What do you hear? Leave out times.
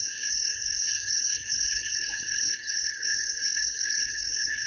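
Night chorus of calling insects and frogs: an evenly pulsing high trill over a steady, lower, continuous drone, with a few brief faint chirps now and then.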